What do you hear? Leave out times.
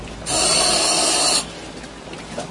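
A diver breathing through breathing apparatus.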